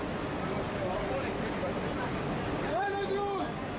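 Steady loud rushing noise of a garment factory floor, with voices talking in the background and one voice speaking briefly about three seconds in.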